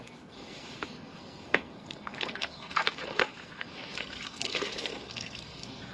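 A damp microfiber cloth wiping detergent out of car seat-belt webbing: wet rubbing with irregular scratchy strokes, busiest in the middle.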